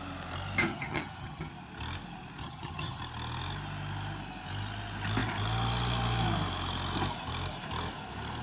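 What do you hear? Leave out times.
The four-cylinder turbo diesel of a Kubota M6240 SUH tractor running under load as it pushes earth with its front blade.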